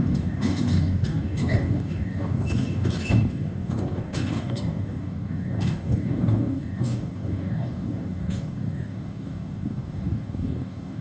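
Komatsu PC200 excavator's diesel engine running under load while its steel crawler tracks clank and squeal irregularly on the truck's steel loading ramp as it is driven up.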